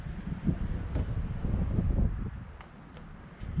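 Wind buffeting the microphone outdoors: a low gusting rumble that eases briefly about three seconds in.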